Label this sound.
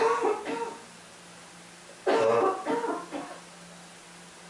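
cough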